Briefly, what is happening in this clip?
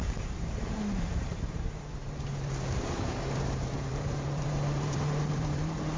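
Lotus Elise's four-cylinder engine heard from inside the cockpit at track speed.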